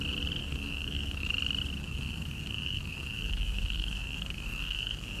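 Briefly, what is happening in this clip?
A frog calling steadily.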